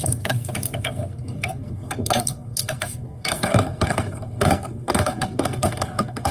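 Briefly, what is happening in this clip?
Long fingernails tapping rapidly on hard objects, a square block-shaped lamp base and a box, making fast flurries of sharp clicks with brief pauses.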